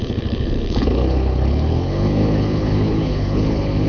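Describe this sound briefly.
Quad bike (ATV) engine being ridden, its sound rough and uneven.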